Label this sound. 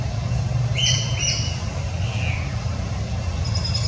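animal calls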